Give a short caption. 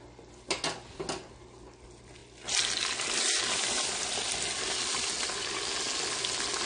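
Boiling brown-sugar caramel sizzling as half a teaspoon of baking soda reacts in it and it is stirred quickly with a spatula. A few soft clicks come first.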